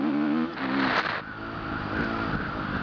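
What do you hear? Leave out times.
Dirt bike engine running on a gravel road, its pitch rising and falling as the throttle opens and closes.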